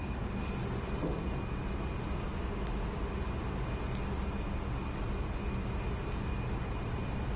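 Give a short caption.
Steady low machinery drone with faint, steady high-pitched whines over it, typical of a ship's engine room, with a few faint crinkles and ticks as small parts are unwrapped from plastic and paper.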